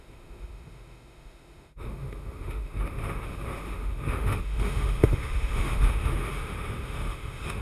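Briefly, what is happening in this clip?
Wind buffeting the microphone, with rustling of the speed wing's nylon fabric being handled.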